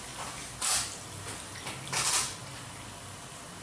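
Siamese cat eating from a bowl on a tile floor: two short, sharp noises, one about a second in and a slightly longer one just after two seconds.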